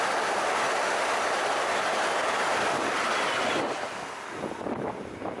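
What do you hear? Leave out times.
A Hyundai Intercity+ electric trainset passing at speed on the next track, heard from the open window of a moving train.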